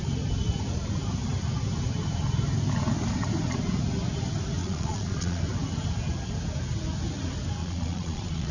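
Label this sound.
ambient noise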